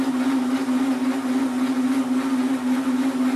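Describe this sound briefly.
Belt-driven test rig of a homemade generator, a washing-machine-type stator in a trailer drum hub, running steadily at about 400 RPM under load from grid-tie inverters. A loud, steady howl with one strong hum tone that holds constant.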